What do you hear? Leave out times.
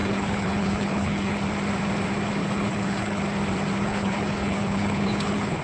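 Pentair IntelliPro 2 VST variable-speed pool pump running steadily at 2,000 RPM, a hum over a steady hiss.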